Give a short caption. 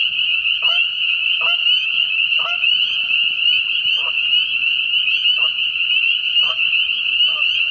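A dense, unbroken chorus of spring peepers, many high peeps overlapping.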